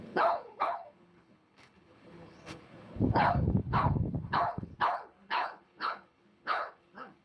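Shih tzu barking: two barks near the start, then after a pause a run of about eight sharp barks, roughly two a second, the last one weaker. A low rumble sits under the first barks of the run.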